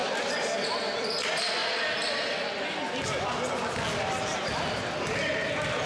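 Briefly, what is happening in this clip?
Basketball bouncing on a wooden gym floor amid players' shouts and talk, echoing in a large hall.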